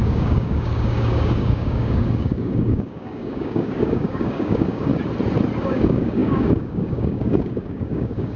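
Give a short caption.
Steady low engine drone aboard a passenger-and-car ferry, with wind buffeting the microphone.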